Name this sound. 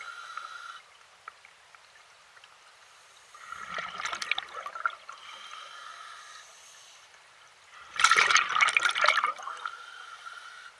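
water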